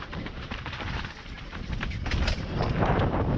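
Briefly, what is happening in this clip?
Rushing wind on the microphone with a constant run of rattles and sharp knocks, as from a camera carried fast over rough ground on a trail ride. There is no engine note, only noise and impacts.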